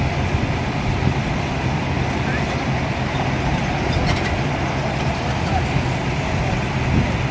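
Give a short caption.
Steady low hum of diesel work machinery at a street repair site.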